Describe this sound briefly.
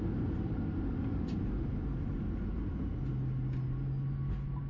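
Cabin noise of a Boeing 737-800 on its landing roll: a loud, steady rumble from the wheels on the runway and the engines.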